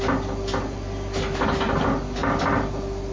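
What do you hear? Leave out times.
Bristle paintbrush tapped and dabbed against a stretched canvas on an easel: runs of soft, irregular taps as foliage is pushed onto the painting.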